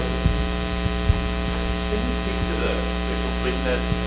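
Steady electrical mains hum with a stack of even overtones, holding level throughout.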